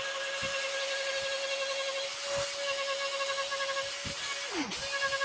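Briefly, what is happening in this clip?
High-speed handheld rotary tool running with a steady high whine as its small burr carves a pattern of short repeated cuts into a turned wooden disc, the burr grinding and rasping in the wood.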